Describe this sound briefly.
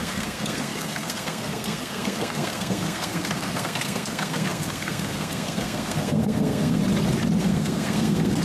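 Thunderstorm: steady rain falling with scattered drop ticks, and low rumbles of thunder that swell and fade.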